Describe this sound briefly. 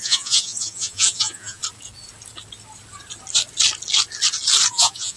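White rabbits biting and chewing watermelon flesh.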